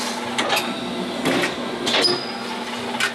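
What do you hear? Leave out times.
Metal parts clanking and knocking irregularly as pan blanks and rings are handled at a forming press, over a steady machine hum.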